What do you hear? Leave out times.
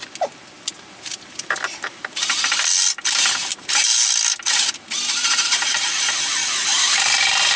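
Power drill running in several short bursts.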